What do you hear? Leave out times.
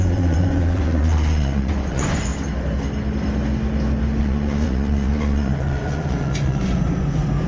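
City transit bus heard from inside the cabin: the engine and drivetrain run steadily while under way.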